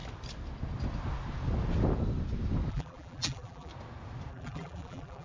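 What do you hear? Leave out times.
A few sharp plastic clicks.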